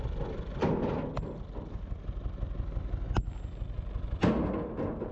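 Farm tractor engine idling in a steady low rumble, while rocks are loaded into its steel trailer: several loud clatters and a few sharp clanks that ring briefly as stone strikes the metal bed.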